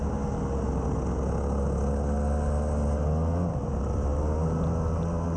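Onboard sound of a Rotax Max 125 cc two-stroke kart engine under load: the revs fall away, climb, drop sharply about three and a half seconds in, then rise again as the kart brakes and accelerates through corners.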